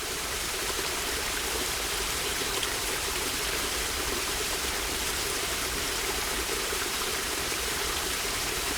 Soundscapes > Nature
A recording of water passing through a culvert onto small rocks. Tascam. Stereo.
field-recording, rocks, water